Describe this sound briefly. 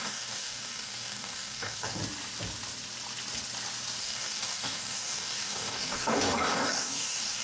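Lamb chops sizzling as they sear in hot pans, a steady high hiss. A few clatters of a utensil against the pan as the chops are turned.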